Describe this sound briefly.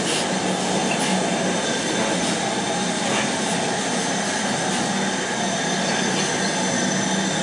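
Railway carriage wheels running over pointwork and rail joints, with rapid clicking and some wheel squeal, the train noise getting louder as the train picks up speed.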